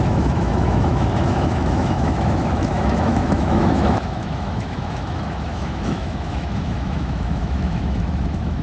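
Engine noise of the Starship Super Heavy booster's Raptor rocket engines during ascent: a dense, deep noise that drops sharply in level about four seconds in and carries on quieter.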